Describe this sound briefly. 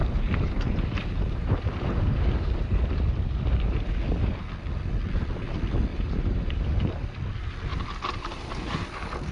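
Mountain bike descending a dirt trail at speed: wind rushing over the microphone and tyres rumbling on the ground, with frequent knocks and rattles as the bike runs over bumps.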